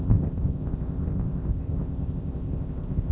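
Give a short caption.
A light breeze buffeting the microphone: an uneven low rumble of wind noise.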